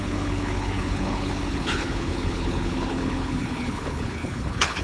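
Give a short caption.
Diesel engine of a JCB 3CX backhoe loader running under load as it works, its pitch rising and falling, with a dump truck's engine running alongside.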